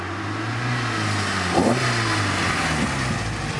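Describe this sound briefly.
Opel Ascona 400's 2.4-litre sixteen-valve four-cylinder engine revving up and down repeatedly as it approaches and grows louder.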